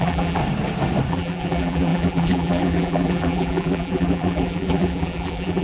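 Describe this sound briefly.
Passenger coach of an express train running at speed, heard from an open doorway: a steady rumble and rush with rapid, irregular clicking and clattering of the wheels over the track.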